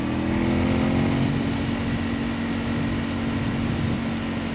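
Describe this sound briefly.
Aprilia Tuono motorcycle engine heard from on board while riding, its pitch rising and falling with throttle and gear changes over a steady rush of wind.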